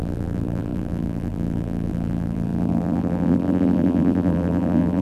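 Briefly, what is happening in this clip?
Motorbike engine running while riding along a street.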